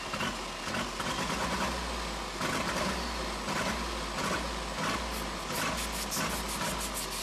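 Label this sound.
diesel engine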